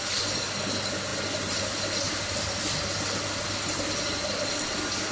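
Jet-type heat shrink tunnel running, with a steady whir from its hot-air blowers and conveyor over a constant low hum.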